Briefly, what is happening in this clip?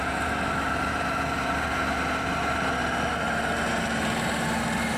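A small model steam boat's engine running steadily, getting gradually louder as the boat comes closer.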